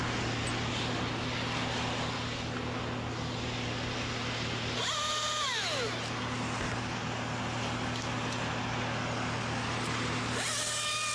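Battery top-handle chainsaw, a Husqvarna T540i, whining briefly and spooling down about halfway through, then running steadily near the end, over a constant low hum.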